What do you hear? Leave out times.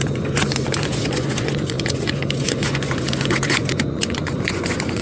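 Small camp stove heating water: a steady low hum with scattered light crackles and crinkles.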